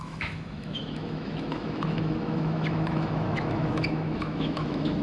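Pickleball paddles hitting the plastic ball: sharp pops at uneven spacing, with a few short shoe squeaks. Under them runs a steady low hum that grows louder about one and a half seconds in.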